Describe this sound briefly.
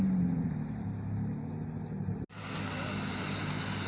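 Off-road 4x4 engine revving up and down while driving through deep mud, its pitch rising and falling several times.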